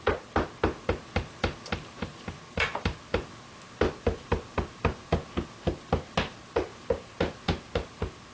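Ink pad dabbed again and again onto a large cling rubber stamp on a clear acrylic mount, about three or four short taps a second, inking the stamp all the way around before stamping.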